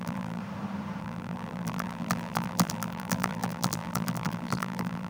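Typing on a computer keyboard: a quick, uneven run of key clicks from about two seconds in until near the end, over a steady low hum.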